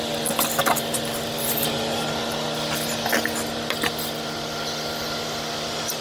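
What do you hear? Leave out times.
Scattered light clicks, taps and scrapes of a glass pane and tape being handled and set into a metal cab frame, over a steady low hum.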